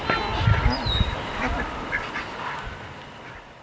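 A flock of ducks quacking faintly in short, scattered calls, the sound fading away toward the end.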